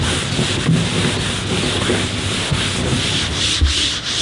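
Bare hand rubbing oil into a stacked Baltic birch plywood bowl, a dry swishing of palm over the wood in repeated strokes, about three or four a second.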